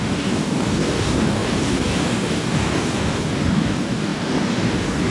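Heavy surf breaking and washing in as white foam over a rocky shore, a steady, continuous rush of water noise, with wind buffeting the microphone.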